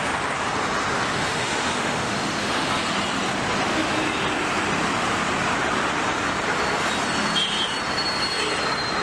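Twin-engine wide-body jet airliner on final approach with gear down, a steady rushing jet noise with no distinct events. A thin high tone rides over it for a couple of seconds about two-thirds of the way through.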